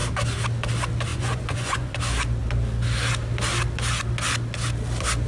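Spreader scraping chalk paste across a mesh stencil in many short rubbing strokes, over a low steady hum.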